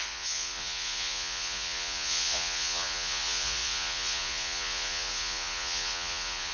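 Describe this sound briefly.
A steady, even hiss of noise with a few faint clicks.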